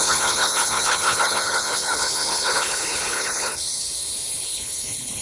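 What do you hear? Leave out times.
Compressed-air paint spray gun hissing as it sprays black paint onto a spin-dryer motor housing, easing off briefly a few times.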